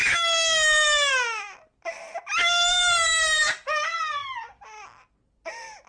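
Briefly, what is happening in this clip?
An eight-month-old baby crying.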